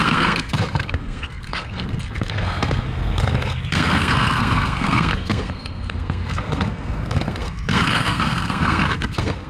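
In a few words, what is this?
inline skates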